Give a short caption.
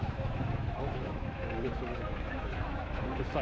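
Busy street-market hubbub: many voices talking at once, none standing out, over a steady low rumble from motorbike and car engines running in slow traffic close by.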